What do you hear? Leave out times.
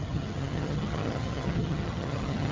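Subaru Impreza G4 2.0i-S's 2.0-litre flat-four boxer engine running steadily, heard at the tailpipe, with some wind on the microphone.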